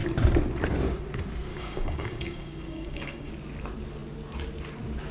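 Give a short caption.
Someone biting into and chewing a slice of thin-crust pizza close to the microphone.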